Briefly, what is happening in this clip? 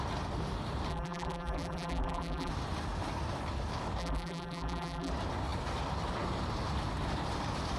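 Goods train of covered box wagons rolling past close by: a steady rumble and rattle of the wagons' wheels on the rails, with no change in level.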